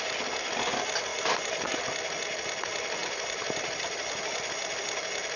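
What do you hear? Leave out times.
Sony CDP-M19 CD player's disc mechanism running with a steady whir as the disc spins on a newly replaced laser pickup.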